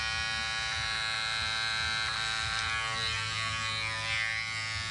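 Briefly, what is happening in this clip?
Electric hair clippers running with a steady buzz while cutting through a full beard on the cheek.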